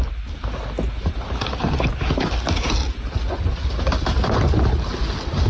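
Irregular clicks and knocks with rubbing and a low rumble: plastic parts being handled close to the microphone.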